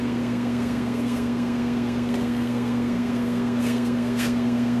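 A steady low machine hum, as of a fan or motor running, with two faint brief scrapes near the end as a small screwdriver works at the metal trim strip of a dash pad.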